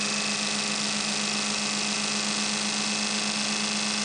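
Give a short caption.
CR-Kromrey converter running with both armatures spinning: a steady machine hum with a strong low tone and a hiss above it.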